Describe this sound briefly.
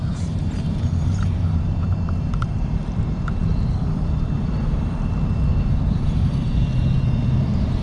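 Electric motor and geared drivetrain of an RC rock crawler driving at crawling speed, heard as a steady low rumble that swells and eases, with a few small clicks.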